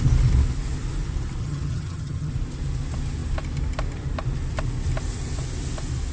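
Low, steady rumble of a car's engine and tyres heard from inside the cabin while driving. From about two seconds in, a run of light clicks comes at roughly four a second, then fades near the end.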